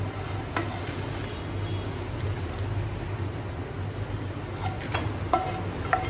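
Wooden spatula scraping roasted dry fruits out of a non-stick frying pan, tapping against the pan a few times: once about half a second in, then several quick taps near the end. A steady low hum runs underneath.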